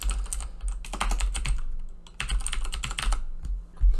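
Typing on a computer keyboard close to the microphone: two runs of rapid keystrokes with a short pause about halfway, over a low rumble.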